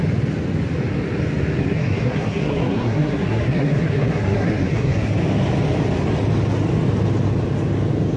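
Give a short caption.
Motor vehicles passing.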